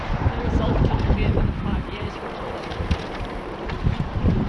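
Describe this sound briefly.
Wind buffeting the microphone of a bike-mounted camera while riding, uneven low gusts over a steady hiss of tyres on the road.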